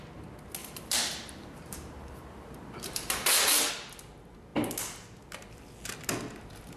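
Clear adhesive tape being pulled off the roll in about five short, noisy strips.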